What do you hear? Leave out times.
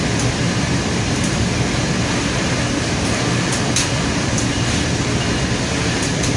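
Steady rumble and hum inside the passenger car of a moving commuter train.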